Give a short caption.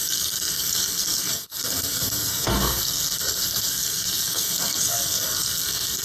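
Sliced onions sizzling in hot oil in a nonstick pot, a steady frying hiss that grows a little louder past the two-thirds mark.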